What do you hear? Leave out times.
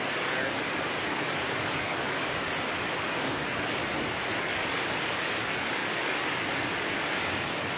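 Typhoon wind and rough, churning harbour water: a steady rush of wind and breaking waves.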